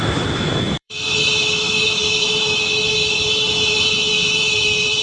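About a second of rushing wind and road noise from riding, then an abrupt cut into a vehicle horn held down in one long, unbroken, steady blare.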